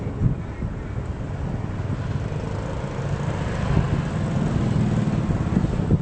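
Motorbike engine and road rumble heard from a moving motorbike, with other motorbikes running around it in street traffic.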